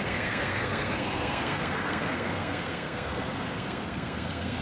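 Cars driving past on the road, a steady wash of tyre and engine noise.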